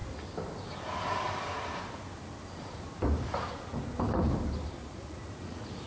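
A few sharp knocks or bangs over faint outdoor ambience, three of them in the second half, the last the loudest.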